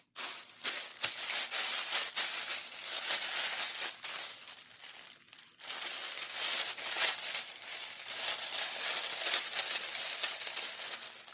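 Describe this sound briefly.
Clear plastic bag and bubble-wrapped parcel crinkling and tearing as the bag is opened and the parcel is pulled out.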